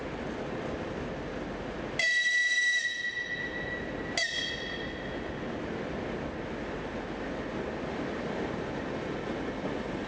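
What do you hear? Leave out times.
TEP70 diesel locomotive running its V16 diesel engine steadily as it rolls slowly past.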